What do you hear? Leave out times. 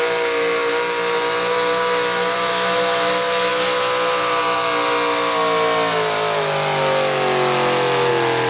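Modified pulling tractor engines held at full throttle under load down the pull track.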